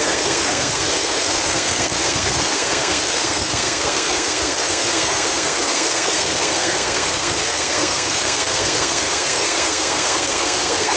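Waterfall pouring into its pool: a steady, unbroken rush of falling water.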